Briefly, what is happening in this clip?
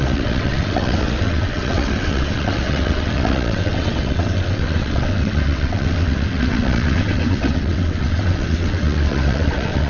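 Freight train's diesel locomotive horn.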